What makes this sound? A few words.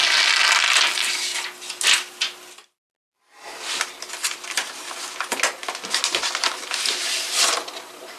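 plastic film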